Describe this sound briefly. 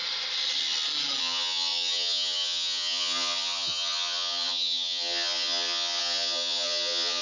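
Angle grinder cutting through the sheet-metal housing of an exhaust fan, its whine wavering up and down in pitch as the disc works through the cut.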